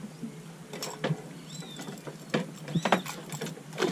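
Scattered sharp knocks and splashy clicks as a dorado is handled at the boat's side while being lifted aboard, with two short high chirps, each falling in pitch, a little under and about three seconds in.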